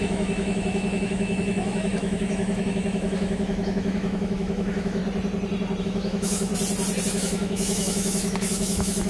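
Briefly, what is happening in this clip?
A steady machine hum on one low pitch with a higher overtone, over street background noise.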